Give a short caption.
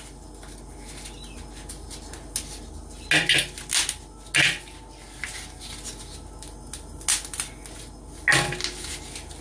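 A frozen mud crab being broken apart by hand: about a dozen sharp cracks and knocks, spaced irregularly, as the legs and claws are snapped off and dropped into a stainless steel bowl, some with a brief metallic ring.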